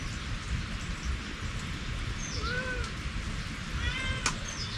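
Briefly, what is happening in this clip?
Domestic cat meowing several times.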